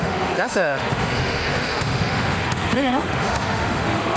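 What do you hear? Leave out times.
Basketball game sounds in a gymnasium: a basketball bouncing on the hardwood court with scattered sharp knocks, over constant chatter of players and spectators echoing in the hall.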